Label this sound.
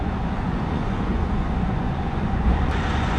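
engine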